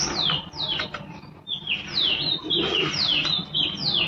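A bird chirping, a quick series of short notes that each slide downward in pitch. The chirps come in two runs, with a quieter gap of about a second near the start.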